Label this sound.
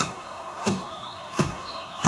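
slime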